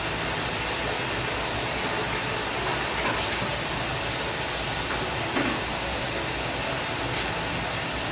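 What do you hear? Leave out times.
Pot of soup coming to a boil under a glass lid on a gas stove: a steady rushing hiss of bubbling broth and burner flame, with a few faint clicks.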